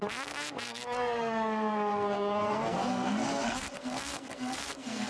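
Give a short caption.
Hillclimb race cars at full throttle, one after another, climbing the course. Each engine's pitch rises through a gear and drops sharply at every upshift, and the cars pass and fade away.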